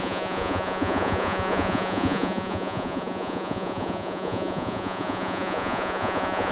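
Sea waves breaking and washing up a shingle beach: a steady surf rush that swells and eases a little.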